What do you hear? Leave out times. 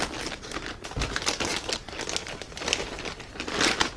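Plastic Ziploc bag holding flour breading crinkling as it is opened and handled: a run of irregular crackles.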